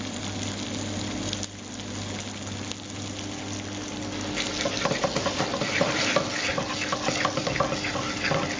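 Crusted tuna pieces sizzling in hot extra-virgin olive oil in a frying pan as they sear, the crackling growing louder and denser about halfway through, over a steady low hum.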